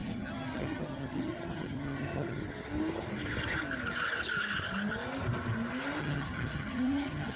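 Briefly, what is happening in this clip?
Drift car sliding on asphalt: tires squealing in long steady whines.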